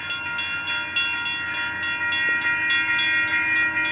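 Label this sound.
crossing bell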